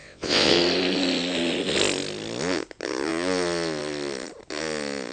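Mock fart noises: a long buzzing, wavering one starting about half a second in, a shorter one after it, and a third starting near the end.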